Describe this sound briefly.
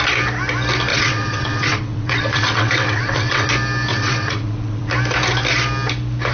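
Nekojara Sitter (猫じゃらシッター) battery-powered automatic cat teaser toy running.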